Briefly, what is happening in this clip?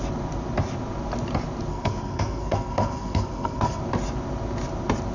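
Irregular clicking and tapping of computer keys, some sharper than others, over a steady faint electrical hum.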